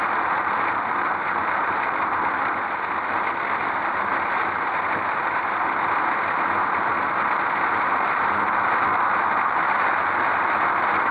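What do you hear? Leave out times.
Steady wind and road noise from a convertible driving along a street, with its engine running underneath, picked up by a camera mounted on the outside of the car.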